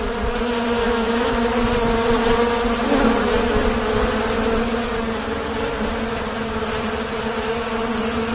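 Honeybees buzzing around their hives, a dense, steady hum at an even pitch.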